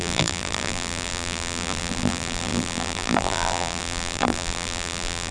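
A handful of sharp clicks and light taps as small plastic toy figurines are handled by hand and knocked against a plastic playset surface.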